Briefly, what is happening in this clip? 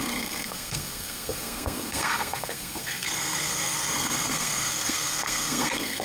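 Handheld camcorder noise: clicks and rustles of the camera being handled, and a high steady whine from the zoom motor.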